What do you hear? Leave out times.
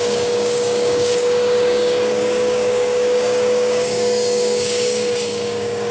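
Vacuum cleaner running steadily with a whine, its bare hose sucking up dry egg noodles from carpet.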